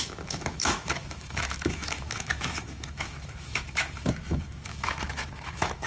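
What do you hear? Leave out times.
Cardboard Yu-Gi-Oh special edition box being torn open.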